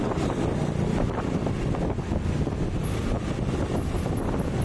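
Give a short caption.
Steady wind buffeting on the microphone of a moving motor scooter, over the scooter's engine and road noise.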